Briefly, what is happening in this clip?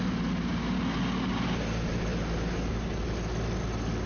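A vehicle engine idling steadily in street traffic, a low, even hum; no siren sounds.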